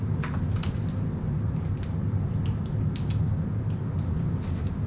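A steady low hum, with scattered small clicks and rustles from a person eating.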